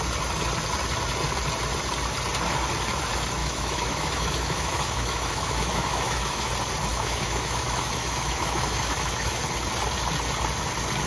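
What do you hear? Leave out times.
Steady rushing of pond water churning out of an inflow pipe, over a low, even drone that does not change.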